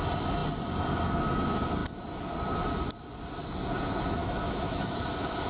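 Jet engines of a taxiing Air Berlin Airbus A330-200 (Pratt & Whitney PW4168A turbofans): a steady roar with a high, even whine on top. Twice near the middle the sound cuts down abruptly with a click and swells back.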